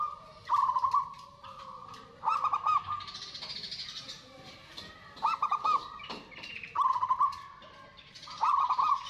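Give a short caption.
Zebra dove (perkutut) cooing.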